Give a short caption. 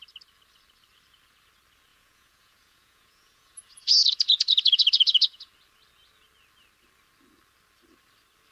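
Lesser whitethroat singing.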